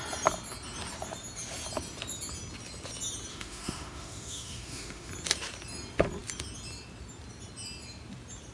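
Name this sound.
turntable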